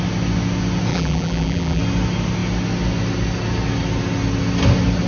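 Steady hum of a powered-up DMG Mori Seiki NL2500 CNC turning center sitting at idle, with several low steady tones over a hiss. A brief faint click comes near the end.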